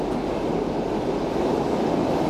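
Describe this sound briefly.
A Stockholm Metro C6 subway car running through a tunnel, heard from inside the car: a steady loud rumble of wheels on the rails.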